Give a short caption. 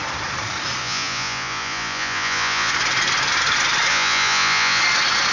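Vehicle travelling through city traffic.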